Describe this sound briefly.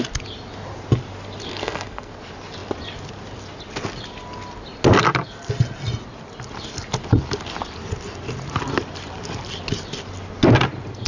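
Knives and a cleaver striking a wooden chopping stump as a large raw fish is cut into chunks: scattered sharp knocks at an uneven pace.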